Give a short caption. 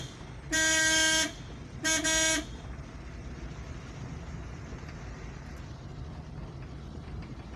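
Car horn sounding at one steady pitch: three short honks.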